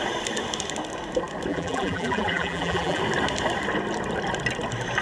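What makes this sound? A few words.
scuba bubbles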